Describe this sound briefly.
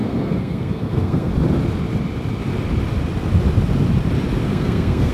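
Wind rushing and buffeting over a helmet-mounted microphone while riding a scooter at road speed.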